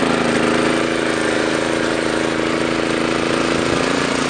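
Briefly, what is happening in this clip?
Small Ground Hog walk-behind chain trencher at work: its small petrol engine runs steadily while the digging chain cuts a narrow trench through turf and soil.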